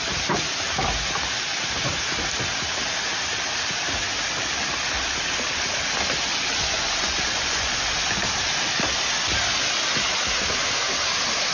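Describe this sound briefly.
Mountain stream water rushing steadily over granite rocks and slabs.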